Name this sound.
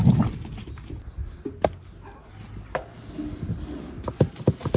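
dog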